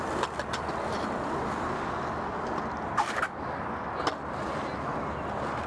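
Skateboard wheels rolling over rough concrete, a steady rumble, with a few sharp clacks of the board about three and four seconds in.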